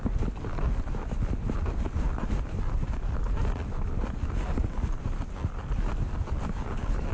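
Wind buffeting the microphone, a loud rumbling roar with many short, irregular knocks through it.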